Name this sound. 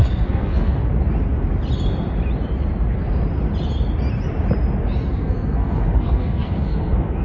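ambient noise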